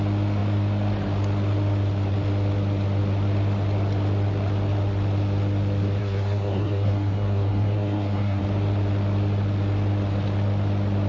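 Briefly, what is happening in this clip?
Lawn mower engine running at a steady speed during mowing, a constant engine drone with no change in pitch.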